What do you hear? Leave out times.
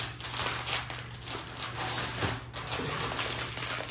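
Small plastic bags of diamond-painting drills crinkling and rustling irregularly as strips of them are handled and spread out on paper.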